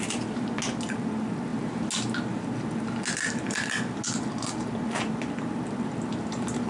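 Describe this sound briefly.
Snow crab leg shells being snapped and cracked open by hand: sharp, irregular cracks and clicks, some in quick clusters, as the meat is pulled out.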